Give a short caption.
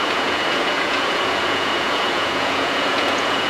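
Steady background hiss with a faint, constant high-pitched whine running through it.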